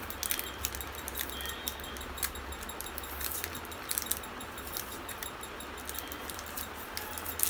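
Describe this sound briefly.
Scattered small metallic jingles and crinkly clicks from a baby's silver bell anklets and plastic lollipop wrappers as the baby moves and handles them, over a steady low hum.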